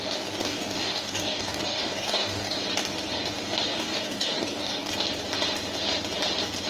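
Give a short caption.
Stick (manual metal arc) welding arc crackling steadily as an electrode runs a straight-line bead on steel plate.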